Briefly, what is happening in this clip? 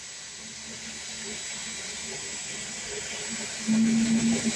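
Dyson Airwrap hair styler running, its fan blowing a steady airy hiss with a thin high whine from the motor as hair is wrapped around the curling barrel.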